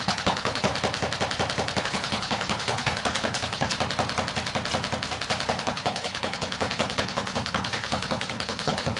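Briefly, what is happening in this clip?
Airsoft electric rifle (G&G CM16 SRS, an M4 replica) firing on full automatic in one long unbroken burst, a fast, even rattle of shots with BBs peppering a wooden door.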